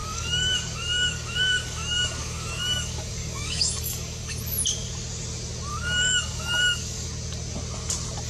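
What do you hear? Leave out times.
Short, arched high-pitched calls repeated in runs of three or four, with a few sharp upward-sweeping whistles, over a steady low hum.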